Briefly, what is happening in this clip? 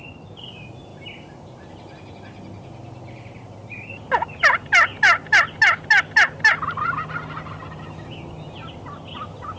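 A flock of wild turkeys calling.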